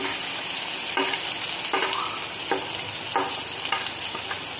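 Sliced onions sizzling in oil in an aluminium pot while a wooden spatula stirs them, scraping and knocking against the pot about once or twice a second, as chilli powder is mixed in.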